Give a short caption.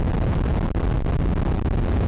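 Onboard sound of a Skip Barber race car's engine running at high revs under way, very loud and distorted.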